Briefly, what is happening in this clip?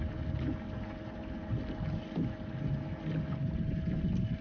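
Boat ambience: wind buffeting the microphone as a low rumble, with scattered sharp clicks and knocks and a steady whine.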